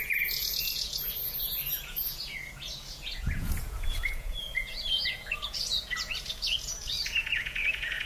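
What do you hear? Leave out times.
Several songbirds singing together in a spring dawn chorus, with trills, chirps and very high thin calls overlapping throughout.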